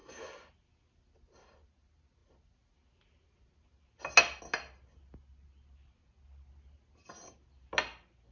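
A few short clinks and knocks from a hand brace's steel auger bit and a small block being set against it on a wooden board. The loudest is a quick double clink about four and a half seconds in, with another sharp one near the end and softer taps around it.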